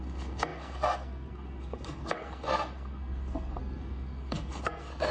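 Kitchen knife dicing cucumber strips on a wooden cutting board: about ten sharp, unevenly spaced knife strikes on the wood.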